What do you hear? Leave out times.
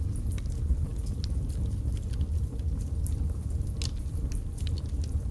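Birch logs burning in a fireplace: a steady low rush of flame with frequent sharp crackles and pops at irregular intervals.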